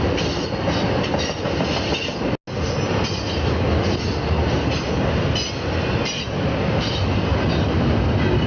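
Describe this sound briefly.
Norfolk Southern intermodal train of stack and trailer cars rolling past.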